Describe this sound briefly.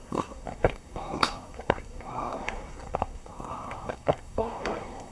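Close-miked drinking of an iced orange juice drink from a glass: an irregular run of gulps and swallows with sharp wet mouth clicks.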